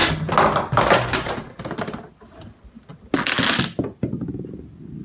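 A homemade Rube Goldberg machine's small hard parts clattering and knocking together in a quick run of rattles for about the first second and a half. About three seconds in comes a short, loud clatter as a row of dominoes topples onto a TV remote.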